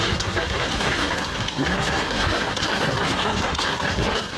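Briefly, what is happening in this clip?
Hailstorm: hail and heavy rain pelting the ground in a dense, crackling clatter.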